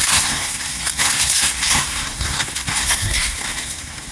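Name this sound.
leaves and fire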